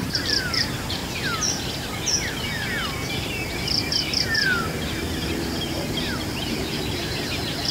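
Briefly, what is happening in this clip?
Birds calling and chirping over a steady low background rumble.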